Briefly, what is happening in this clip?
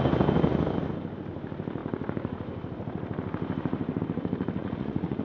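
CH-46 Sea Knight tandem-rotor helicopter flying overhead with a seaplane slung beneath it on a cable, its rotor and turbine noise loud.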